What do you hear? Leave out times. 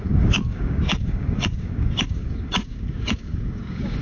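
Sledgehammer striking the head of a metal stake, driving it into hard, stony ground.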